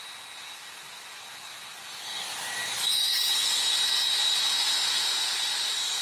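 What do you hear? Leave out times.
Revlon hair dryer running steadily, blowing over freshly brushed chalk paint to dry it.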